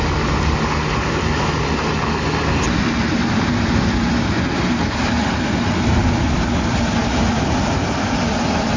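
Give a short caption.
Heavy diesel truck engines of a heavy-haul convoy running at low speed, a steady low drone. The tractor units include a camouflaged military eight-wheel tractor.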